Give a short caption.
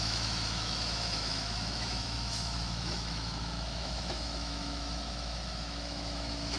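Sumitomo hydraulic crawler excavator's diesel engine running steadily while the machine tracks and swings its boom.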